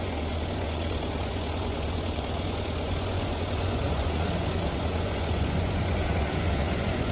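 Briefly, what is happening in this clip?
Heavy diesel engine running steadily with a deep, even hum.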